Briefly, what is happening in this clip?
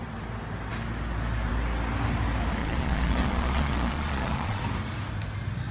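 A motor vehicle passing by on the street.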